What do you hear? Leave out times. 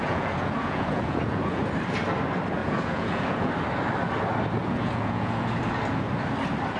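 Heavy demolition excavators, a Komatsu PC 800-8 high-reach among them, running steadily, with scattered clanks and crunches as concrete is broken and debris falls.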